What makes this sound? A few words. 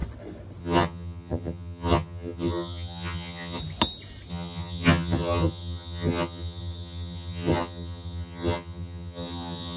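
knife chopping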